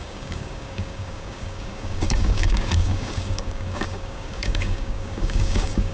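A cat nosing right up against the camera: a run of light clicks and muffled bumps on the camera body, with a few single clicks after.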